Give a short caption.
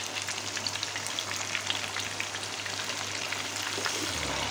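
Pieces of bacem tofu deep-frying in hot oil in a pan: a steady sizzle thick with tiny crackling pops.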